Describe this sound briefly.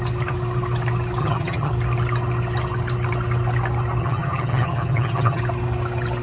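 Reef aquarium sump and protein skimmer running: water steadily trickling and bubbling over a low, steady pump hum.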